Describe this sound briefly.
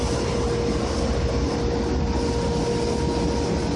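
Heavy crane machinery hoisting a ship's hatch cover, running with a loud, steady rumble and a constant whine that holds one pitch.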